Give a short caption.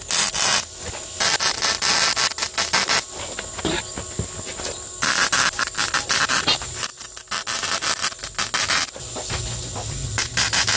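Wire-feed welder arc-welding joints on a steel square-tubing frame.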